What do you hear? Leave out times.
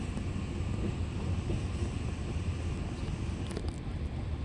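Steady running rumble of an Alishan Forest Railway train on its narrow-gauge track, heard inside a passenger carriage, with a few faint clicks.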